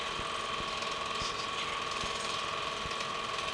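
Home-movie film projector running: a steady mechanical whir with a constant whine and irregular low clicking from the film transport.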